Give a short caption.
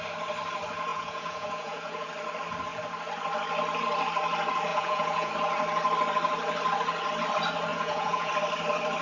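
NutriBullet personal blender motor running steadily as it blends a smoothie in its cup: a constant, unwavering whine.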